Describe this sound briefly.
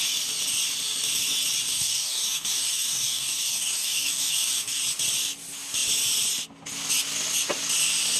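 Handheld angle grinder with its disc grinding on a steel shaft-hub flange: a steady hissing grind that breaks off briefly a few times as the disc leaves the metal.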